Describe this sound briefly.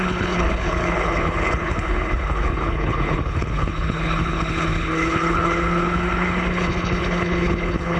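Sport motorcycle engine running at road speed, its note dropping and rising a few times with throttle and gear changes through the curves, with heavy wind rumble over the bike-mounted microphone.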